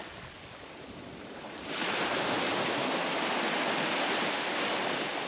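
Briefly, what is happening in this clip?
Surf breaking on the beach.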